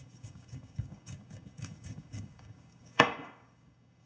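Chef's knife slicing through a dry-aged bone-in ribeye roast, with small scrapes and ticks of the blade against the meat and wooden butcher block, then one sharp knock about three seconds in that rings briefly as it fades.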